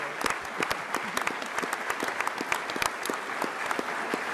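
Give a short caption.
Applause: many people clapping steadily, a dense run of hand claps from the panel and the room.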